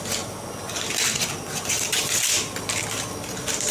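Dry banana-fibre strips rustling faintly as hands handle and press them flat while weaving, with two sharper snaps: one about a second in and a louder one about two and a half seconds in.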